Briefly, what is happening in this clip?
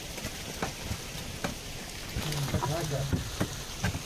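Irregular sharp ticks and knocks of ice on a frozen waterfall over a steady hiss.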